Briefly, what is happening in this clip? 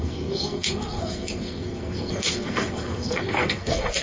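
A few sharp snips of pruning shears cutting at a marcotted branch.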